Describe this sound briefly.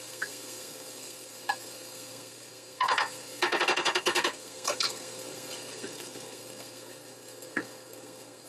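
Cooking utensils clicking and tapping against pans, a spatula working ground beef in a skillet.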